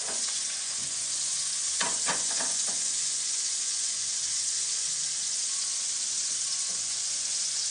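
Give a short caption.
Pheasant breast slices sizzling steadily in clarified butter in a frying pan, with a few light clinks of a metal meat fork against the pan as the pieces are moved.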